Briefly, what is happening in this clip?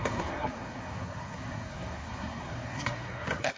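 Skateboard on concrete: urethane wheels rolling, broken by several sharp cracks as the tail pops and the wooden board slaps down or clatters away during fakie 360 flip attempts.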